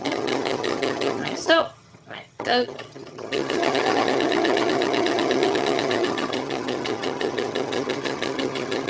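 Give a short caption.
Janome electric sewing machine stitching fabric at a fast, steady rate.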